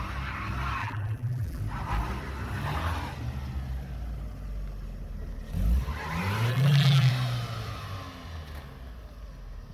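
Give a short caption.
Opel Zafira 1.8-litre petrol engine revving in a series of surges while only the left drive wheel spins and scrubs on ice with traction control switched off.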